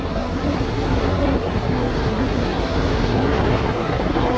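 Wind rushing over the microphone while riding a Yamaha WR250X motard, with its 250 cc single-cylinder four-stroke engine running steadily underneath.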